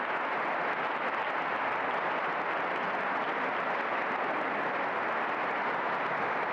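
Large audience applauding, a dense, steady clapping that neither builds nor fades.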